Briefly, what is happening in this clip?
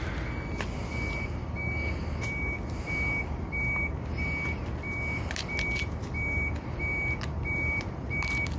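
Truck's backup alarm beeping steadily at one pitch and an even rate over a low engine rumble, with a few short clicks.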